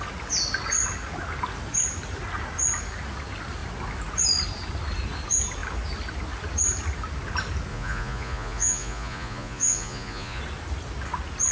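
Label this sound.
bird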